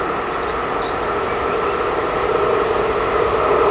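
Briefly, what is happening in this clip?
Freight train hauled by a Czech class 181 electric locomotive approaching, its rumble growing steadily louder.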